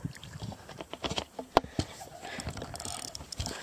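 Fishing reel clicking and ratcheting in irregular runs while a big fish hooked on a spoon lure is played.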